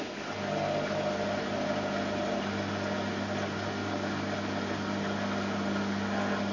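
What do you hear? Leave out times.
Panasonic NA-168VG2 front-loading washing machine's drum motor starting suddenly and running with a steady, even hum.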